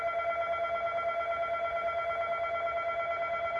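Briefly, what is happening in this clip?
Station departure bell ringing steadily with a fast, even pulse, signalling that the train is about to leave.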